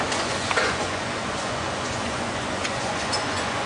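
Steady rushing hiss of kitchen ventilation or air handling, with a few faint clicks.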